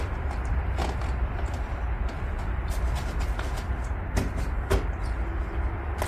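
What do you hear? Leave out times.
Handling noise from a rider climbing onto a parked motorcycle and settling on the seat: scattered clicks, rustles and light creaks from clothing, seat and strapped-on luggage, over a steady low rumble.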